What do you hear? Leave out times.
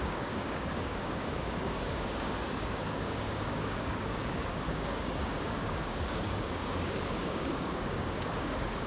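Shallow, rocky stream rushing over a riffle of stones: a steady, even rush of water.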